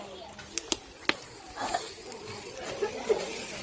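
Three sharp metal clicks within the first second and a half, from barbecue tongs and a spatula knocking on a charcoal grill's wire grate as food is turned, followed by faint voices.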